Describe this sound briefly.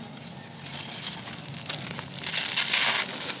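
Hands crushing and crumbling soft, dry grey concrete: gritty crunches, with crumbs and dust sifting and pouring through the fingers, in irregular bursts.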